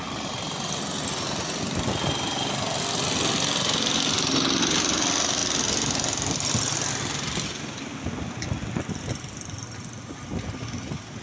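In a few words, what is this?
street traffic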